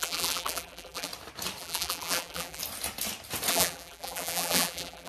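Shiny gift wrapping paper crinkling and rustling as it is pulled open by hand, in quick irregular crackles.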